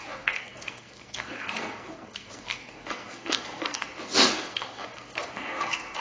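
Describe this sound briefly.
Close-up eating sounds: noodles slurped and food chewed, with chopsticks clicking against porcelain bowls in a string of short clicks and slurps.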